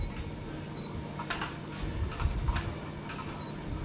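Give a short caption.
Scattered metal clicks and clinks from a loaded barbell and iron weight plates on a bench-press rack as the bar is set up and gripped.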